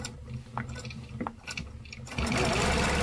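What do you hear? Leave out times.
Quilting machine stitching along an acrylic ruler.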